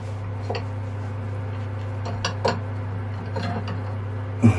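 Irregular light metallic clinks and knocks from the steering cable, quadrant and bolt fittings of a sailboat's wheel-steering gear as they are worked on, with a louder knock near the end, over a steady low hum.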